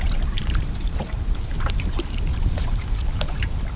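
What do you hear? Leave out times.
Wind on the microphone of a kayak-mounted camera, a steady low rumble, with scattered small irregular clicks and taps throughout.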